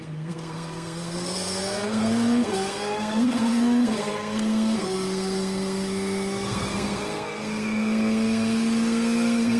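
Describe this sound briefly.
Ferrari 488 GT Modificata's twin-turbo V8 at full throttle, pulling up through the gears from first with several quick upshifts, each a sudden drop in pitch before it climbs again.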